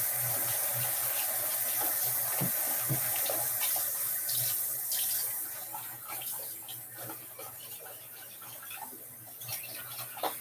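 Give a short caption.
Bathroom sink tap turned on and running into the basin.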